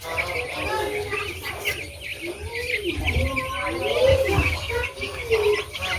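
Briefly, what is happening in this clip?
A flock of young chickens peeping and calling as they feed: a steady chorus of high chirps, with many lower rising-and-falling calls.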